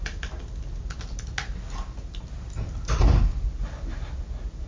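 Keystrokes on a computer keyboard, a few scattered clicks as a line of text is typed, with one louder dull thump a little past three seconds in.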